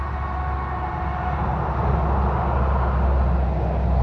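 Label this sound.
vehicle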